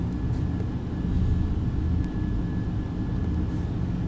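Steady low background rumble with a faint, thin high tone over it and a few faint ticks.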